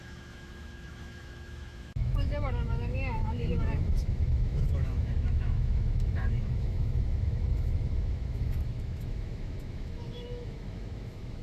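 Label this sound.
car interior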